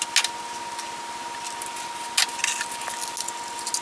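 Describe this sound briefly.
Sparse, irregular light metal clicks and clinks of hand tools being handled around the engine bay during spark plug work, over near silence.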